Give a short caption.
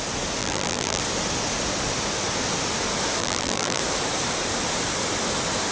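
A flooded river rushing over and between boulders in rapids.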